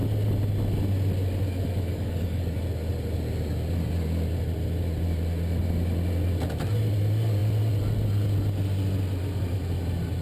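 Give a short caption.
Motorcycle engine running while ridden slowly through town streets.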